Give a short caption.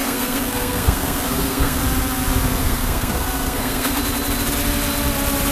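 Multicopter's electric motors and propellers humming steadily as heard from the craft itself, a stack of tones that drifts slightly in pitch as the copter descends toward the grass.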